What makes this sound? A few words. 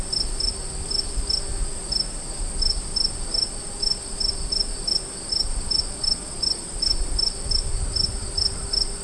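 cricket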